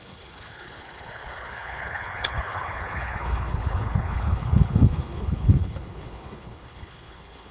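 A golf club chipping a ball out of heavy rough: one sharp click about two seconds in. Around it, wind rushes and buffets the microphone in low gusts that are loudest around the middle.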